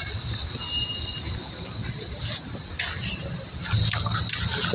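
Crickets chirring steadily in a night-time insect chorus, with a few faint clicks and knocks near the end.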